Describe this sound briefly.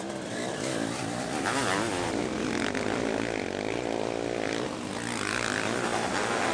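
Several sidecar motocross outfits racing on a dirt track, their engines revving up and down in overlapping rising and falling pitches as they accelerate and pass.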